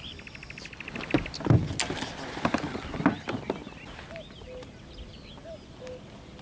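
Spinning fishing rod and reel handled in an inflatable boat: a quick run of reel clicks, then a few sharp knocks and thumps of tackle about one and a half to three and a half seconds in. Faint short chirps repeat through the second half.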